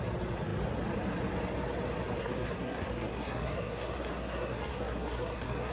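Semi truck's diesel engine idling with a steady low rumble.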